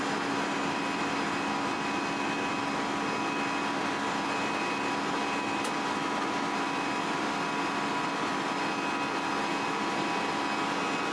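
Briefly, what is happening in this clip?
Airbus A319 flight-deck noise just after lift-off and into the initial climb.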